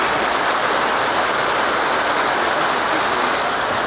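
Steady rush of fast-flowing Nile river water below Murchison Falls, easing slightly near the end.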